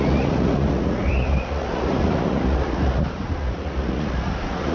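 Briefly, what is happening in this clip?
Ocean surf breaking and washing up a sandy beach, rising and falling with each wave, with wind buffeting the microphone.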